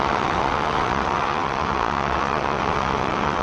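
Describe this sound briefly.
Motorway traffic: a continuous rush of tyres and engines from cars and lorries passing at speed, swelling as heavier groups of vehicles go by.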